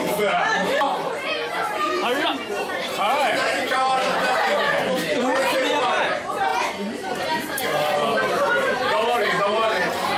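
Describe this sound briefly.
Dense chatter of many diners talking at once in a crowded, echoing eatery, with no single voice standing out.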